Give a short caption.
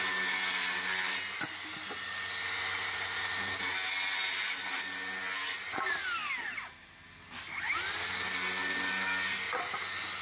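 Cordless circular saw crosscutting timber lengths one after another, the motor whining up to speed and the blade running on between several loud cuts.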